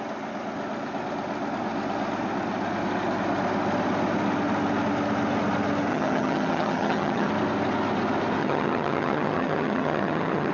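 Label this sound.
grader engine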